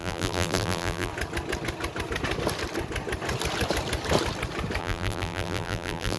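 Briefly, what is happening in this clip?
Single-cylinder diesel engine of a two-wheel walking tractor chugging steadily under load with a rapid, even beat, with a few sharp knocks scattered through.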